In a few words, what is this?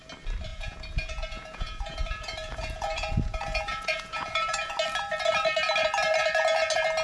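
animal bells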